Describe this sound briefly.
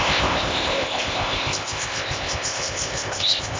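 An engine running with a steady, fast-pulsing rumble, along with the rustle of broken maize kernels poured from a plastic scoop into a plastic bag.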